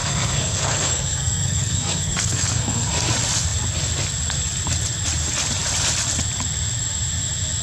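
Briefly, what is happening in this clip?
Forest ambience dominated by a steady high-pitched insect drone over a low rumble.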